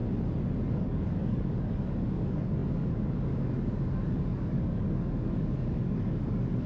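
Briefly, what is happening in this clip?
Boeing 777-300ER cabin noise: a steady low roar of engines and airflow, even throughout with no distinct events.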